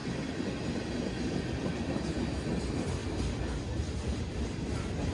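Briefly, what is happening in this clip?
Union Pacific manifest freight train's cars rolling past fast at close range: a steady rumble of steel wheels on the rails.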